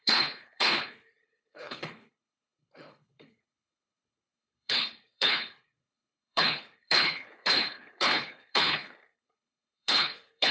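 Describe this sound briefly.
Hammer blows on the steel yoke of a drive shaft's CV joint, each with a metallic ring.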